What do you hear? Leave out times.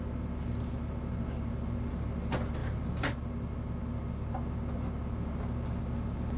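Steady low machine hum with a few sharp clicks and knocks as an egg carton, bagged food and a small fridge are handled.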